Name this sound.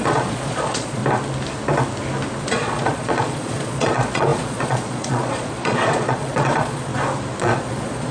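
stirring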